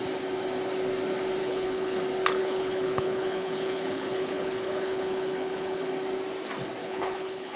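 Oakland SP-200 inverter welding machine switched on and idling with no arc struck, its cooling fan running as a steady whir with a steady hum tone. The hum drops away near the end.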